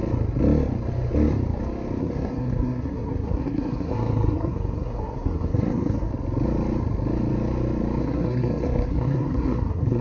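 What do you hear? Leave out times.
Single-cylinder four-stroke enduro motorcycle engine running on a trail ride, its revs rising and falling constantly with the throttle, with some clattering over rough ground.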